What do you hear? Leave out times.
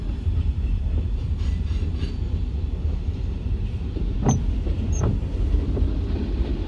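Slow freight train rolling past a grade crossing.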